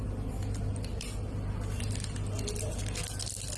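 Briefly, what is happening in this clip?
Clear plastic wrapper of a modelling-clay stick crinkling and rustling as it is handled, in irregular little bursts over a steady low hum.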